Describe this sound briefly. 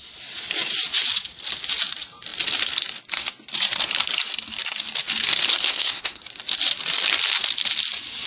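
Dry crinkling and tearing rustle of a thin sheet being handled and torn by hand.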